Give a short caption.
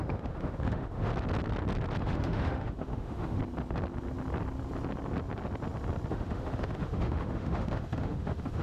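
Wind buffeting the microphone on a moving motorcycle, with the Moto Guzzi Bellagio's V-twin engine running steadily underneath at road speed.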